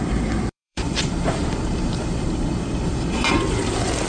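Low steady hiss of a covered pan simmering on the stove, broken by a short gap of silence near the start. About three and a half seconds in comes one sharp metallic clink as the stainless-steel lid is lifted off the pan.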